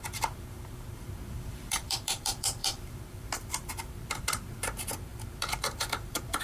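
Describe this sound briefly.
A small metal tool scratching and scraping pressed eyeshadow out of a plastic palette's pans, the powder crumbling with fine gritty scrapes.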